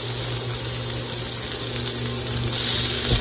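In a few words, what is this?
frying pork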